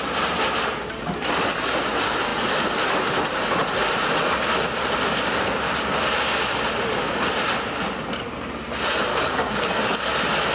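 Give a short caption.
SANY hydraulic excavator demolishing a small building: the engine running under a continuous din of crumpling and crashing corrugated metal sheeting and breaking timber as the bucket tears the structure apart.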